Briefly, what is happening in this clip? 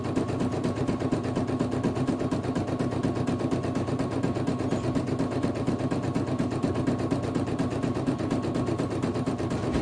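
CNY portable embroidery machine stitching a design: a fast, steady rattle of needle strokes as the hoop is driven along, with a steady high whine under it.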